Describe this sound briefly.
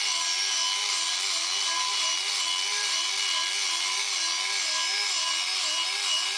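Pneumatic die grinder grinding inside an aluminium 426 Hemi cylinder head, running continuously over a steady hiss.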